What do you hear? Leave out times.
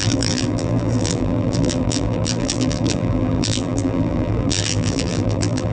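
A metal knife scraping and clicking against a foil-lined metal baking pan as it works along the edge of a baked bibingka.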